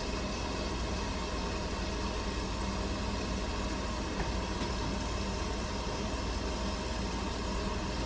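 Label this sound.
machine hum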